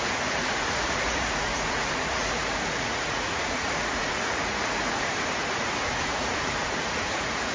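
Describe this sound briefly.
Heavy rain falling steadily on leafy foliage, an even hiss.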